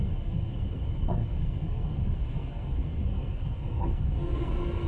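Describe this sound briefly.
Long-distance passenger train running on the rails, heard from inside the carriage: a steady low rumble of wheels and running gear.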